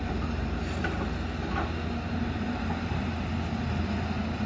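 Steady low diesel rumble of heavy machinery: a UD Quester dump truck idling and a Volvo excavator working its boom. Two faint knocks about one and two seconds in.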